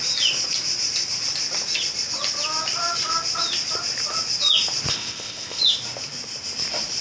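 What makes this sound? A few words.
bird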